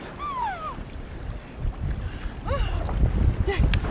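Sea water sloshing and lapping against a waterproof camera held at the surface beside a swimmer, with wind buffeting the microphone. A few short vocal sounds break through, a falling whoop about half a second in.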